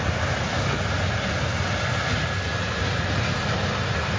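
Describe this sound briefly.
A combine harvester and a tractor-drawn grain cart working side by side in a corn field: a loud, steady mix of diesel engine and machinery noise, heard close.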